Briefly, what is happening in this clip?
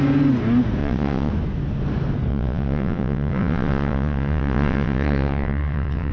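Ski-Doo Summit snowmobile with its turbocharged two-stroke Rotax 850 E-TEC Turbo R engine, ridden hard.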